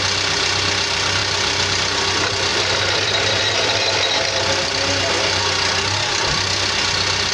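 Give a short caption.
Caterpillar D5K2 crawler dozer's diesel engine running steadily while the blade is worked on the hydraulics.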